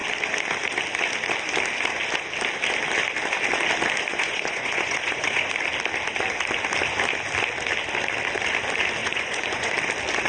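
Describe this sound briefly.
Large audience applauding, a dense and even clapping.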